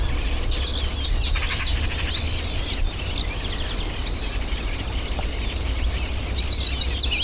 Srem, Puchalski's urban park near the hospital, swamps - swamps in the summer morning
recorder early morning, birds and insects were very active, but h4n mics didn't get the detalis as well all the stereo image. as if the air was trembling from all the noise. unfortunately inevitable car sounds in the background
4 July 2010, ~04:00